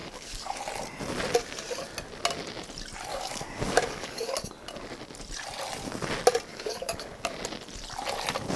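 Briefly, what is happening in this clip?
Cocktail being thrown: the liquid is poured back and forth between two stainless-steel shaker tins in a long stream, over and over, with sharp metal clinks as the tins touch.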